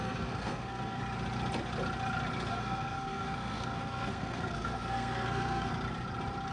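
Boat's outboard motor running steadily under way, a constant drone with a steady high whine over rushing noise, cut off abruptly near the end.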